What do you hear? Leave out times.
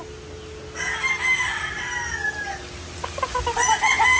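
Gamefowl roosters crowing.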